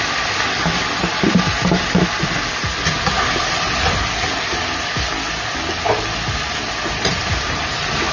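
Freshly added diced potatoes sizzling in hot oil in a stainless steel skillet, a steady hiss, with a few knocks and scrapes of a utensil stirring them against the pan.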